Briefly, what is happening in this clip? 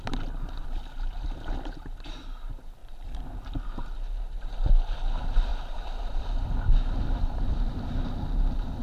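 Wind rushing over an action camera's microphone on a windsurf rig while the board planes across choppy water, with occasional thumps.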